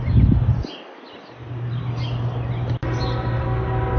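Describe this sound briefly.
Small birds chirping over a steady low hum of outdoor noise.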